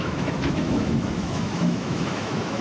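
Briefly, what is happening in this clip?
Cargo ship's hull sliding sideways down the launch ways in a side launch: a loud, continuous rumble and scrape.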